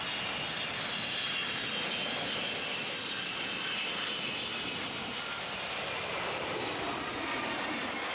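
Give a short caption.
Jet engines of a Boeing 747-249F freighter on landing approach.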